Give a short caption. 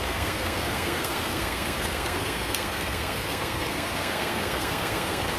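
Steady rain falling: an even hiss with a few sharp ticks of single drops.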